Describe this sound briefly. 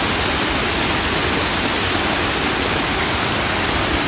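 Small garden waterfall cascading over rocks: water splashing and rushing in a steady, unbroken roar.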